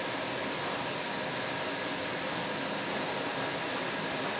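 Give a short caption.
Inside a Kinki Sharyo Link light rail car running at speed.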